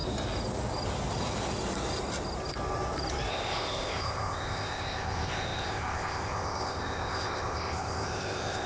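Crickets chirping steadily over a low, even rumble. A high-pitched steady hiss sets in about halfway through.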